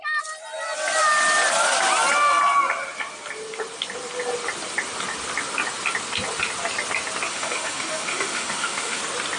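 A crowd cheers and shouts for the first few seconds as spark fountains go off, then the fountains keep up a steady hiss with many small crackles.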